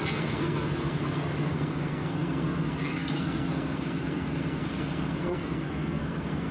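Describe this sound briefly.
SM42 shunting diesel locomotive running light, its a8C22 eight-cylinder diesel engine humming steadily as it draws near, passes close and moves away.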